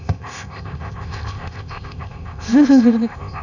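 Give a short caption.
Airedale terrier panting rapidly with its tongue out, close to the microphone, after a walk.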